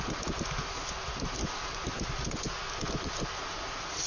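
Typing on a computer keyboard: a quick, irregular run of keystroke clicks over a faint steady hum.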